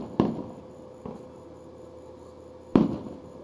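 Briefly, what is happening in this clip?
Aerial firework shells bursting in a professional display.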